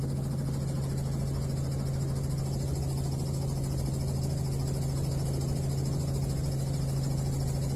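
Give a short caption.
Robinson R44 helicopter running on the ground during a tail rotor balance run, its engine and rotors heard from inside the cabin as a steady drone with a strong low hum that does not change.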